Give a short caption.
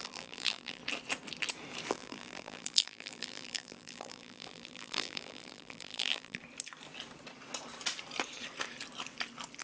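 Close-miked biting and chewing of crispy fried chicken: a steady, irregular run of short, sharp crunches.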